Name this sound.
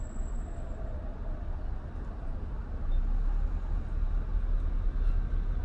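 car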